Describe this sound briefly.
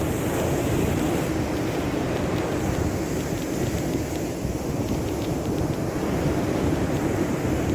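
Sea surf washing steadily, with wind rushing across the microphone.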